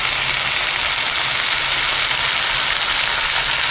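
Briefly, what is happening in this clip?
Venison roast searing in hot oil in a skillet, sizzling steadily, the sizzle getting louder and softer a few times.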